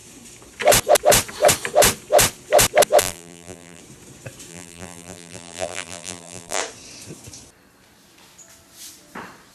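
A dog barking, a quick run of about nine sharp barks, then a single bark a few seconds later.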